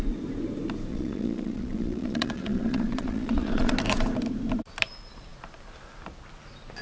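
A steady low rumble with scattered clicks and taps, which cuts off abruptly about five seconds in. What follows is quieter forest ambience with a few short, high bird chirps.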